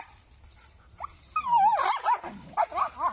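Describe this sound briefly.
German shepherd puppies play-fighting, giving short high barks and yelps.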